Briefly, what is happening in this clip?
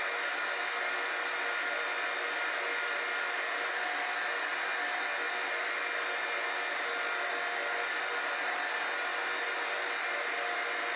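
Stand mixer's motor running steadily, its balloon whisk beating Swiss meringue egg whites in a metal bowl, with a constant whine of several steady tones over the motor's hum.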